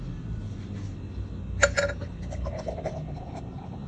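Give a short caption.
Beer poured from a glass bottle into a tall stemmed glass: a faint gurgle of liquid rising in pitch as the glass fills.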